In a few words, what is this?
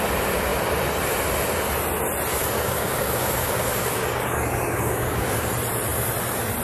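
torch flame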